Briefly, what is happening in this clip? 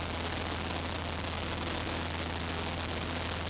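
Cessna's piston engine and propeller running steadily in flight, heard from inside the cabin as one unbroken drone with a strong low hum.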